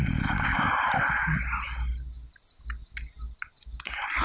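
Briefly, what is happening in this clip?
Close-miked mouth sounds from a voice actor: wet licking noises and breathy sighs in irregular bursts.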